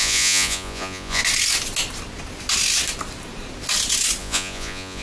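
Tap water running faintly into a large pickle jar packed with vegetables, filling it for the brine, in a few stretches with short breaks.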